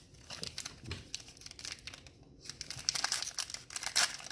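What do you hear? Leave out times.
Foil wrapper of a Prizm football card pack crinkling and tearing as it is ripped open by hand.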